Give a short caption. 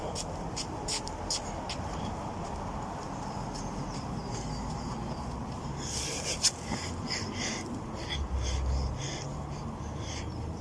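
A man breathing hard while doing burpees with push-ups, with scuffs and scrapes of gloved hands and trainers on grass.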